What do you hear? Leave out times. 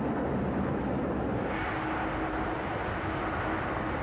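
Jet engine noise from heavy four-engine airliners.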